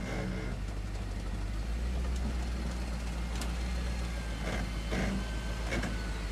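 Lifted Hummer H3's engine running low and steady as it crawls slowly up a steep rutted dirt climb, with a few brief scrapes from the tyres on dirt and rock about four and a half and five and a half seconds in.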